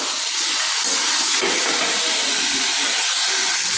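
Chickpea and potato curry sizzling in a kadai as a spatula stirs it through the fried masala, with two sharp clicks of the spatula against the pan about one and one and a half seconds in.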